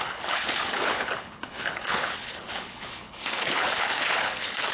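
A large sheet of silicone-coated release paper rustling and crinkling as it is lifted and handled, in uneven bursts that grow loudest in the last second or two.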